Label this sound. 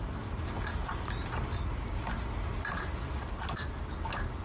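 model steam engine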